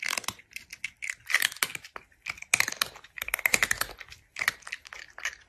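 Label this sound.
cat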